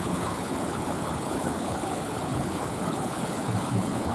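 Steady wash of sea surf breaking on the shore, with occasional low rumbles underneath.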